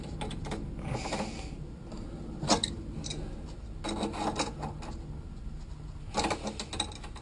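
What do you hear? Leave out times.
Scattered light clicks, taps and rubbing from handling a copper pipe and a chrome compression elbow while the fitting is tightened by hand.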